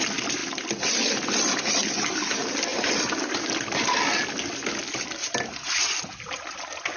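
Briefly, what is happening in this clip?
Metal spoon stirring thick chicken korma in a large metal pot, scraping and clinking against the pot with the gravy squelching.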